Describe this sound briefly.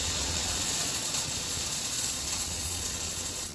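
OTC robotic MIG welder's arc crackling steadily as it lays welds on steel poles, throwing spatter.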